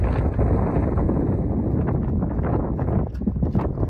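Heavy wind buffeting the microphone, with a horse's hoofbeats on the arena surface becoming clearer in the second half as the horse comes closer.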